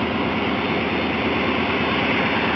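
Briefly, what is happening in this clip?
Airbus A310 airliner's twin jet engines, a steady jet rumble and whine that slowly grows louder as the plane makes a low, gear-down pass toward the listener.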